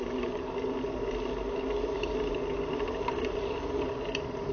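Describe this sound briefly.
Steady rolling and rattling noise of a bicycle riding along a concrete sidewalk, heard through a camera mounted on the bike.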